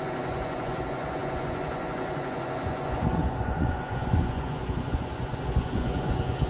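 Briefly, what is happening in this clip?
Vertical milling machine's spindle running steadily with an end mill cutting an aluminium ring.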